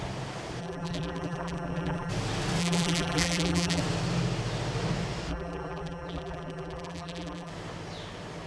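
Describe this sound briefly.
A passing vehicle: its noise.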